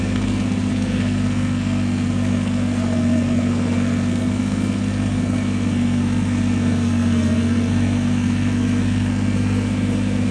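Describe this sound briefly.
A few clicks and knocks.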